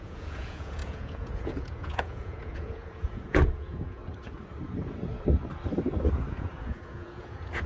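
A pickup truck door shut once with a solid slam a little under three and a half seconds in, among low rumbling and handling thumps.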